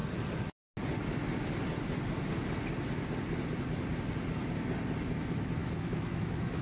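Corrugated-box making line running: a steady, dense machine rumble from the flexo folder gluer and its roller conveyors, with faint scattered ticks. The sound cuts out completely for a moment just under half a second in, then resumes unchanged.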